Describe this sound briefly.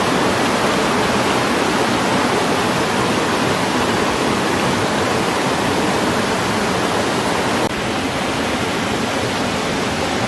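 Fast-running stream water rushing steadily over rocks, a loud even rush with a few small jumps in level.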